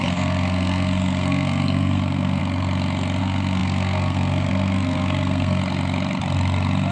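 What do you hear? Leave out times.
Farmall tractor's four-cylinder engine running steadily at low speed while it pulls a spring-tine harrow over loose soil.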